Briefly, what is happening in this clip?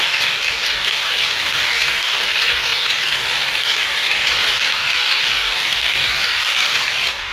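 HO-scale model train, an Re 4/4 IV electric locomotive hauling a rake of passenger coaches, rolling along the track as a steady fine rattle of small wheels on the rails.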